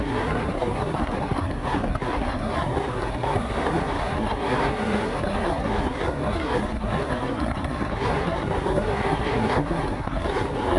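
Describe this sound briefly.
Steady rush of wind and road noise on a helmet-mounted GoPro at riding speed, with a Yamaha XT660Z Ténéré's single-cylinder engine running underneath.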